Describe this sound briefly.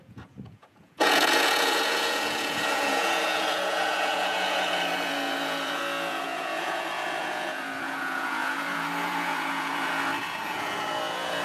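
A few light knocks.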